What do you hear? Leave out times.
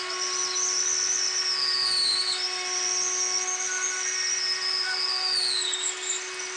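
Router in a router table running at a steady whine while a Doug fir arrow-shaft blank, spun by a cordless drill, is fed through a jig past the bit and cut round.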